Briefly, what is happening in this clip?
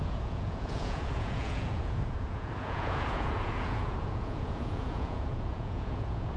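Road noise of a car driving through city traffic: a steady low rumble of tyres and wind.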